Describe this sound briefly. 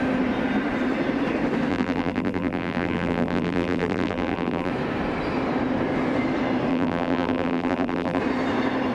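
BNSF freight train rolling past, a loud, steady rumble of wheels on rail with a steady hum under it.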